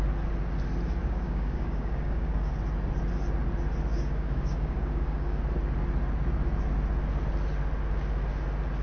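Steady low background hum throughout, with faint, short scratching strokes of a marker writing on a whiteboard.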